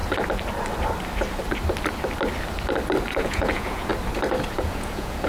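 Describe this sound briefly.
Two cats eating treats from a stainless-steel bowl.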